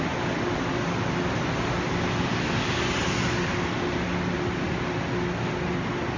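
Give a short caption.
Budd M3A electric multiple-unit train humming steadily alongside the platform, a constant noise with two held low tones.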